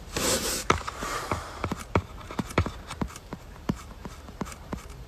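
Light, irregular finger taps on a smartphone held close to the microphone, about three a second, with a soft rustle of handling near the start.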